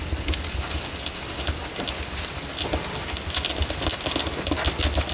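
Freshly lit wood fire of kindling and birch logs crackling in a sauna stove's firebox, with irregular sharp pops that come thicker about three and a half to four and a half seconds in.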